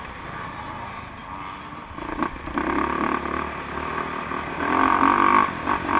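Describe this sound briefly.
Motocross bike engine revving up and down under hard throttle as it is ridden around a dirt track. There are two long spells of heavy throttle.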